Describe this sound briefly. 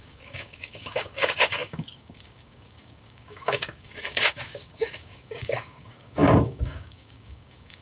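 Irregular knocks, thumps and short rustles.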